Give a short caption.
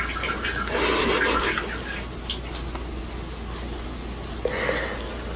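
Liquid trickling and dripping into a toilet bowl as a cat urinates on the toilet, over a steady low hum.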